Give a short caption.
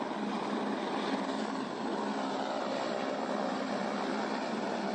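Helicopter engine and rotors running steadily.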